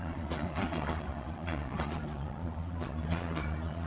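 Pakistan Railways Tezgam passenger coaches rolling past over steady low rumble, their wheels clicking sharply over the rail joints two or three times a second in an uneven clickety-clack.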